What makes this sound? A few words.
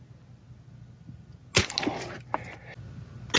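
air rifle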